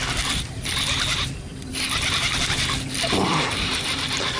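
Fishing reel cranked in quick spurts with brief pauses as a hooked bass is reeled in.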